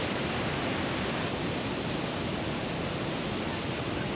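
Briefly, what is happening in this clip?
Mountain torrent rushing, a loud, steady wash of white water.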